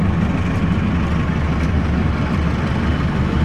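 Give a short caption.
Diesel locomotive hauling a passenger train past, its engine running low under the steady noise of the wheels on the rails, with a faint high whine that comes and goes.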